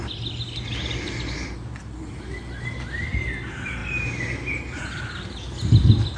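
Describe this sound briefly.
Small birds chirping and warbling in short phrases over a steady low outdoor rumble.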